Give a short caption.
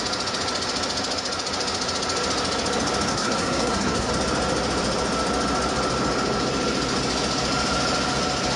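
Used 2016 Mack MP8 inline-six diesel engine running steadily on a test stand, out of its truck, with a steady high whine over the engine's running.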